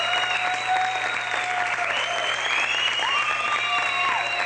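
Audience applauding steadily, with long high-pitched calls rising and falling over the clapping.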